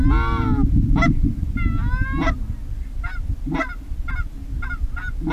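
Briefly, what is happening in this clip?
Canada geese honking and clucking: many short calls, some in fast runs and some drawn out, over a steady low rumble.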